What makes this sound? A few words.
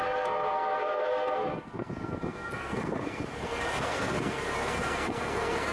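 light rail train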